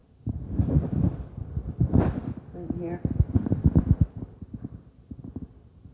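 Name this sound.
phone ringback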